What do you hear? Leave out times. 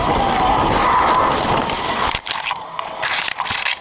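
Full-suspension mountain bike (Commencal Meta SX) running fast down a rough dirt trail: tyre, chain and frame rattle with wind on the microphone.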